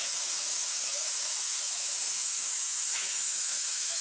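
Stationary Tkt48 steam tank locomotive hissing steadily with escaping steam.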